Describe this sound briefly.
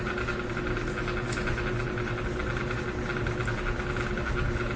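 Steady background hum holding two faint steady tones.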